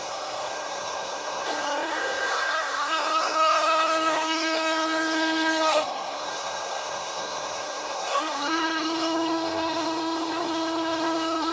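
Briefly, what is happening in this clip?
Handheld compact router running at full speed while climb routing, the bit cutting a profile along a board's edge as it is fed right to left. The motor's steady whine rises and falls in strength several times as the bit cuts.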